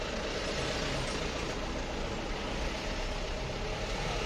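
Steady engine and road noise of a taxi driving along, with a low rumble and no break.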